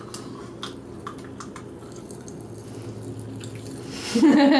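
Aftershock popping candy crackling in the mouth: scattered small sharp clicks and snaps, thickest in the first couple of seconds, then thinning out. A voice comes in near the end.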